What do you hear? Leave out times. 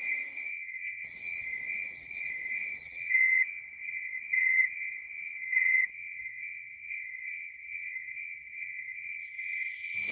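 Crickets chirping in a steady, evenly pulsed night chorus.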